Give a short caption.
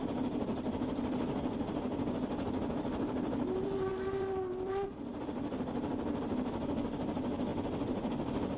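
Narrow-gauge steam train running along with a steady, loud ride noise.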